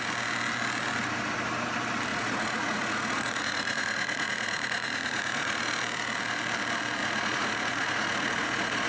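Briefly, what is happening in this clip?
Milling machine running steadily, its cutter facing the warped base flange of a Tillotson Model A Ford carburetor to bring it flat.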